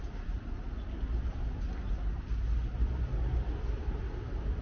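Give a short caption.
Outdoor city ambience dominated by a steady low rumble that swells and sags, with a few faint clicks.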